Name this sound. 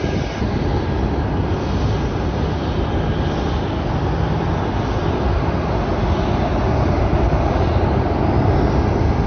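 jet engine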